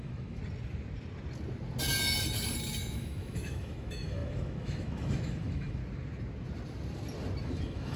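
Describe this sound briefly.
Double-stack intermodal freight cars rolling past with a steady low rumble of wheels on rail.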